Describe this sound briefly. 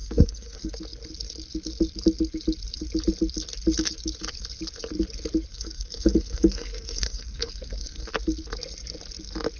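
Muffled water noise heard through a submerged camera.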